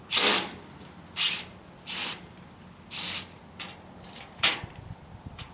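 A run of short, irregular rasping and scraping noises, about seven in all, from hand work on the steel-pipe frame of a greenhouse.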